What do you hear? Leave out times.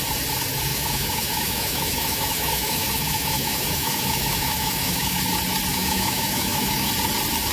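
Whizzer toy steam turbine running as steam builds: the jet from the boiler's tube hisses louder and louder.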